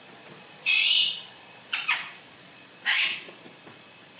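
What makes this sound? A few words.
lorikeet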